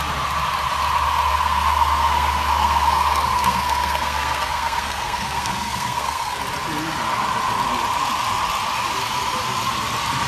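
HO-scale model train running on the layout: a steady motor whine that slowly dips and rises in pitch, over a low hum and room hiss.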